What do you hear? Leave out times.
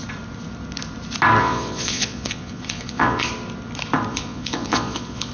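Cardboard iPad mini retail box being handled and its paper packaging torn open by hand: irregular tearing, crinkling and scraping.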